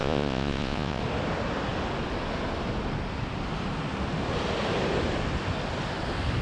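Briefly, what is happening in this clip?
Ocean swell surging and breaking into foaming white water against a rock ledge.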